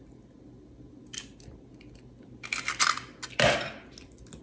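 An egg being opened into a glass bowl of ricotta and a spoon taken to the bowl: small clicks and scrapes of shell and spoon, then one sharp knock about three and a half seconds in.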